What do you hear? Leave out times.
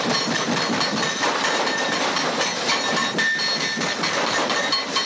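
Hydraulic concrete crushers on demolition excavators breaking up a concrete road deck: diesel machinery running under a dense, continuous clatter and crunch of concrete and steel.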